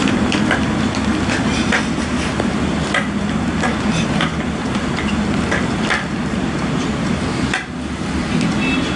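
Hard plastic toy parts clicking and knocking together as pieces of a toy scooter are fitted on by hand: several sharp, separate clicks about a second apart, over a steady background hiss.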